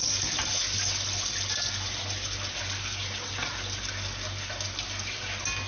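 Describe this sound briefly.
Water running from a kitchen tap into the sink, over a steady low hum.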